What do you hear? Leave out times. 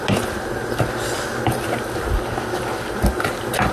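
A cooking spoon knocking against a pot while food is mixed.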